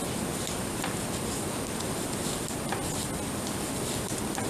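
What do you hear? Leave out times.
Metal tips of circular knitting needles clicking irregularly as stitches are worked, light sharp ticks scattered over a steady hiss.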